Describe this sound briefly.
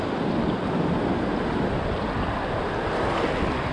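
Creek whitewater rushing steadily around a kayak running a rapid, heard from right on the water, with wind on the microphone.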